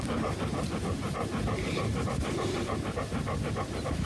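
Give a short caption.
A pet dog panting softly with its tongue out, in quick, even breaths.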